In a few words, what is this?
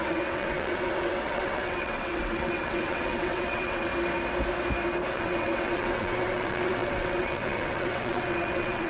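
machine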